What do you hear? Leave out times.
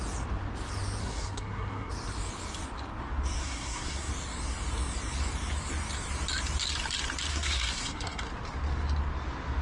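Loop Colors aerosol spray paint can hissing against a wall.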